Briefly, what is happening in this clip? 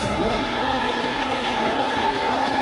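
WMW FU 400x1600 milling machine's drive motor and spindle gearbox switched on and running unloaded with a steady gear whine.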